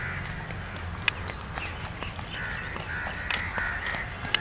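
Crows cawing repeatedly in short runs, with a few sharp clicks.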